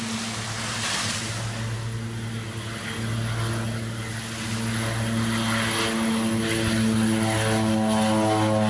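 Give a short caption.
Propeller floatplane taking off and climbing past.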